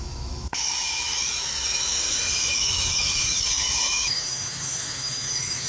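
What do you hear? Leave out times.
Brazing torch flame (TurboTorch air-acetylene kit) hissing steadily on a copper pipe joint.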